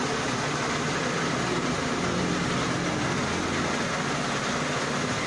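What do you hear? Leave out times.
Small single-cylinder petrol engine running steadily, belt-driving a dry-coffee huller. Its even hum is mixed with a broad, unbroken mechanical noise from the huller's spinning rotor.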